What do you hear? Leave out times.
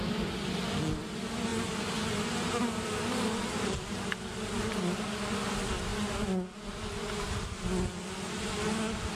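Honey bees buzzing in flight close around a hive entrance: a dense, steady hum whose pitch wavers as single bees pass near the microphone.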